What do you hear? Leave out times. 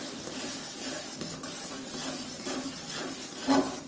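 Metal spatula stirring black sesame seeds into bubbling date-palm jaggery syrup in an aluminium kadai: a steady sizzling, scraping hiss as the seeds are poured in and mixed.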